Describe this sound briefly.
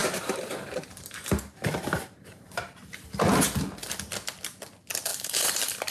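Packaging crinkling and tearing as a box of baseball card packs is opened by hand: irregular rustles of wrapping and cardboard.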